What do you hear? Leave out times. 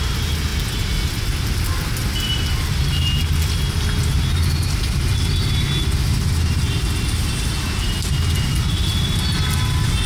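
Steady rain falling on a garden, over a continuous low rumble, with scattered short high chirps.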